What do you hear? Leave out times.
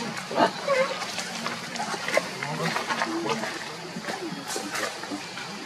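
Macaques making soft short grunts and calls, over a background of faint voices and scattered small clicks.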